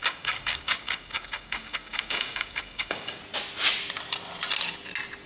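Rapid light metal ticking, about five clicks a second, from steel parts worked by hand on an engine's crankshaft rear flange while the flywheel thread plates are fitted. Later comes a short rustle and two sharp metallic clicks close together.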